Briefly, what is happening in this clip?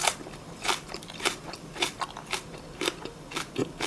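Crunching and chewing of a raw green onion stalk (Korean daepa): a steady run of crisp crunches.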